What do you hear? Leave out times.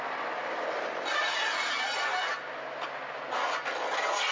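Class 55 Deltic locomotive's two Napier Deltic two-stroke diesel engines idling at a standstill, a steady rasping run.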